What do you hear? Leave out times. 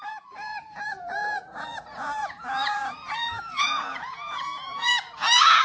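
Bluetick coonhound puppies about three and a half weeks old howling.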